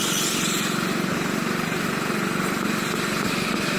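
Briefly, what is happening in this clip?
Hire go-kart engine running on track, its pitch rising and falling as it accelerates and slows through the corners.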